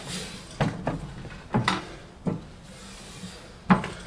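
Old single-cylinder International Famous stationary engine being turned over by hand at its flywheel to start it, giving short mechanical clunks about once a second, the last the loudest; it has not yet caught.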